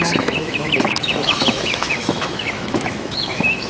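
Small birds chirping repeatedly in short, quick high notes over a low murmur of people's voices.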